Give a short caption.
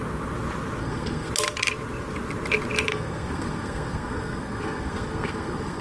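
Scattered clicks, knocks and rustles of handling over a low steady hiss.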